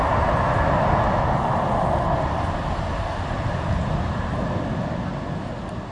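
Jet engine roar of a Boeing 767-400 at takeoff thrust as it climbs away, a steady rushing roar with a low rumble underneath that fades gradually as the aircraft recedes.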